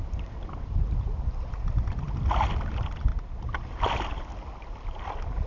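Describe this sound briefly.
Wind rumbling on the microphone and water lapping against a kayak's hull on choppy sea.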